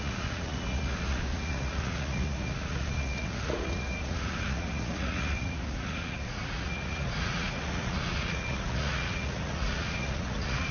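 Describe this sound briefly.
Heavy-haulage transporter's diesel engine running with a steady low drone, while a high-pitched reversing-type warning beeper sounds in evenly spaced beeps throughout.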